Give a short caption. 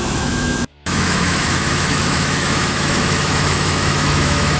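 Plasser & Theurer PLM 07-275 switch tamping machine's diesel engine running steadily as the machine rolls slowly along the rail.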